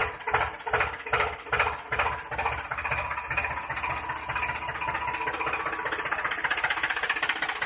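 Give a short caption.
An engine running with a knocking, chugging rhythm, as a tractor sounds under work.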